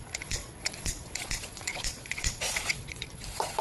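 Sharp taps about twice a second from a durian cutter in the tree tapping the fruit. The tapping is done to judge from the sound whether the durians are ripe enough to cut.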